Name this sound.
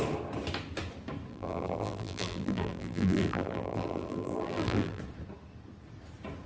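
door sweep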